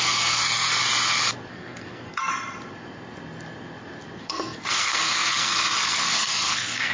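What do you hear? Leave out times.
Electric gravity-activated salt and pepper grinder running.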